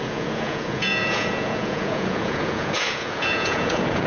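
Construction-site work noise: a ringing metallic clank about a second in, a sharp knock about three seconds in, and another short metallic ring just after, over a steady background rumble.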